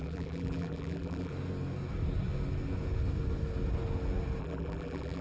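Electric go-kart driving on an indoor track, heard from a camera mounted on the kart: a steady motor hum over road and wind noise. A louder low rumble comes in about two to four seconds in.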